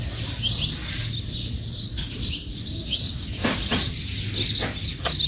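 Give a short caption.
Small birds chirping over and over, over a low steady hum.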